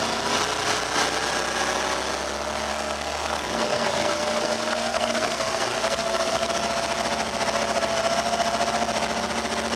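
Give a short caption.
Honda Pioneer 1000 side-by-side on snow tracks driving, its parallel-twin engine running.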